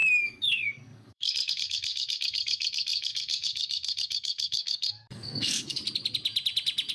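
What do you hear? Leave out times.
Songbird singing fast runs of repeated high notes and falling chirps, the rapid-fire 'tembakan' bursts prized in competition songbirds.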